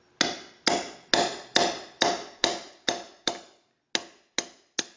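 A hammer repeatedly strikes a steel rod, about two metallic blows a second with a short pause partway through. The rod is being driven into a grease-packed pilot bore in a small-block Chevy crankshaft, so the grease pressure forces the worn pilot bushing out.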